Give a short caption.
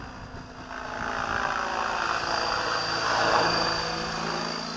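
Align T-Rex 600 flybarless RC helicopter flying past.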